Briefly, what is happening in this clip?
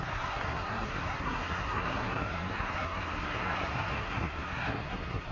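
Micro-bus motorhome driving along a dirt road: a steady, loud engine and road rumble with no let-up.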